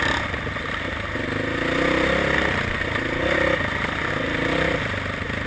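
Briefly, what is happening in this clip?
Dirt bike engine heard from on the bike, revving up and down over and over as it rides a rough dirt trail, with clatter from the bike over the bumps.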